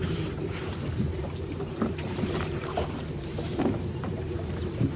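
Canoe paddle working the water, a few soft splashes and drips over a steady background of outdoor water and wind noise.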